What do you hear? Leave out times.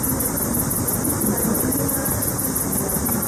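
Speckled bush cricket stridulating: a rapid, even train of high-pitched ticks that breaks off briefly a few times.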